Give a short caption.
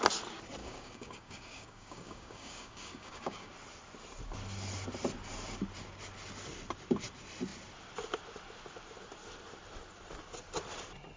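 Clicks and knocks of a BMW E46 instrument cluster being handled and fitted back into the dash.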